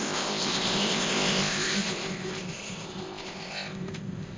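Compact touring race car engine passing at speed down the front stretch. It is loudest early on and fades after about two and a half seconds, its pitch easing down as it goes by.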